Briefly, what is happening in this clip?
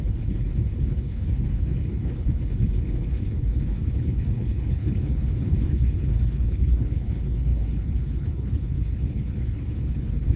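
Steady rumble of a jet airliner heard from inside the cabin.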